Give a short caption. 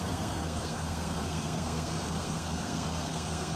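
DJI Avata cinewhoop drone's propellers at a distance under full throttle.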